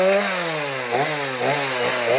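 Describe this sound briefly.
Stihl 039 two-stroke chainsaw cutting apple-tree branches, revving up and down over and over with each cut.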